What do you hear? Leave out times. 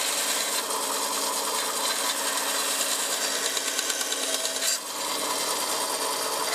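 Bandsaw running steadily as its blade cuts the corners off a small ebony-and-maple banjo bridge blank.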